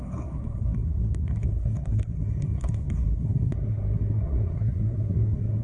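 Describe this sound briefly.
An armoured vehicle's engine runs with a steady low rumble as it drives.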